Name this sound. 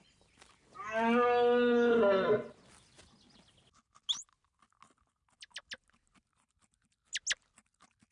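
animal calls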